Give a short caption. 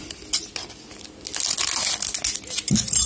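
Foil wrapper of a 2011-12 Pinnacle hockey card pack crinkling and tearing as it is handled and opened, in several rustling bursts.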